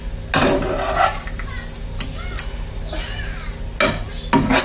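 A spoon scraping and knocking against a frying pan and a ceramic bowl as food is served out, with several sharp clicks at irregular intervals, the strongest about half a second in and about four seconds in.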